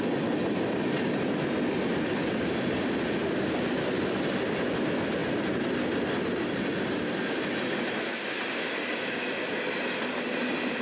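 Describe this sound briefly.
Freight train cars rolling past close by: steady, loud rumble and clatter of steel wheels on rail joints.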